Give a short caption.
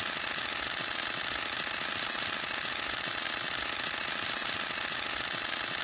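Canon EOS-1D X Mark II shutter and mirror firing in high-speed continuous burst: a rapid, even mechanical clatter that runs on without a break.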